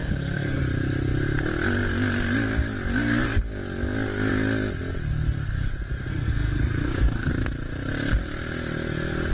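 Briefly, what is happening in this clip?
A racing ATV's engine revving up and easing off again and again, with clattering knocks and scrapes over rough trail.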